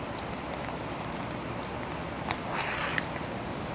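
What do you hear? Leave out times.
Fabric being handled while velcro is sewn onto it by hand: faint rustling and small clicks over a steady background hiss.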